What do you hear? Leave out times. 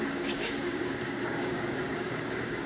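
A steady low machine hum fills a workshop, with a murmur of voices in the background.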